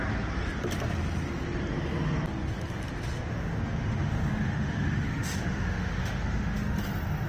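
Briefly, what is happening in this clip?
Steady rumble of road traffic and vehicle engines.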